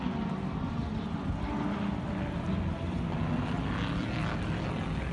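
A steady engine drone around a racetrack, with wind buffeting the phone's microphone.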